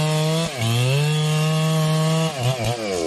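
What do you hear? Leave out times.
Large two-stroke chainsaw cutting into trembesi (rain tree) wood, its engine pitch wavering and dipping as it loads in the cut.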